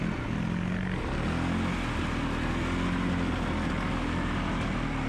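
ATV engine running under load as the quad drives through a muddy track, the engine note wavering slightly with the throttle, with tyre and mud noise. It cuts off abruptly at the end.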